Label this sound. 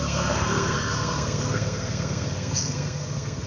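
vehicle engine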